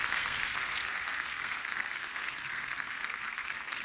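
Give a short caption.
Audience applauding.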